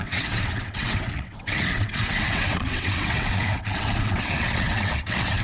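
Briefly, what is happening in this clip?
Radio-controlled toy car running.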